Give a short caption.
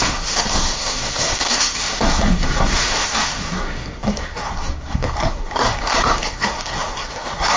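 Foil-wrapped trading card packs crinkling and rustling as they are lifted out of a cardboard hobby box and stacked by hand, in uneven spells with short pauses.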